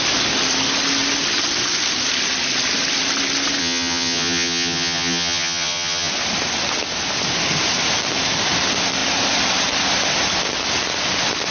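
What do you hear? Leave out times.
Steady hiss of water after heavy rain: rainwater running and dripping.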